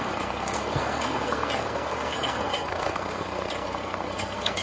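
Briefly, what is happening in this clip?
A few scattered metallic clicks and knocks.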